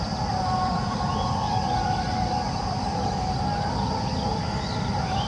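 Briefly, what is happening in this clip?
Open-air rural ambience: short bird chirps over a steady high drone and a low rumble of wind.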